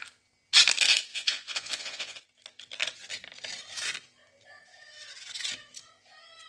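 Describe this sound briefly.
Repeated short bursts of crackling and rustling as bread is handled and torn apart close to the microphone, done as ASMR.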